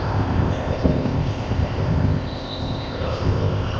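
Steady game din in an indoor gym: crowd chatter and court noise from a basketball game.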